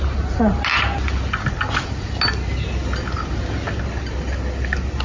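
Glass tea glass and china saucers clinking as tea is served: one sharp clink about half a second in, then a few lighter clinks, one with a brief high ring.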